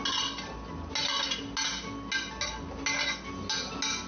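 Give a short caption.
Metal spoon clinking and scraping against a ceramic plate in about a dozen sharp, irregular taps, knocking grated young coconut off into a pan.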